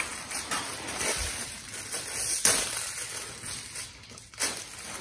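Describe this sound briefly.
Paper food wrapper being crinkled and torn in the hands: a run of rustling crackles.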